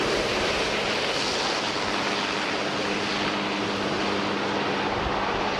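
Sikorsky VH-3D Sea King helicopter (Marine One) flying away overhead. Its rotor chop and engine noise hold loud and steady, with a low steady hum under the rotor beat.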